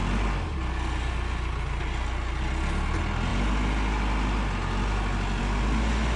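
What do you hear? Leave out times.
Case 580 Super L backhoe's diesel engine running steadily as the machine is driven.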